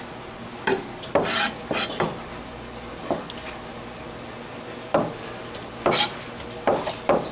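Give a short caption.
A large kitchen knife slicing a block of raw meat, the blade knocking against the cutting surface in irregular sharp clicks. There are about a dozen clicks.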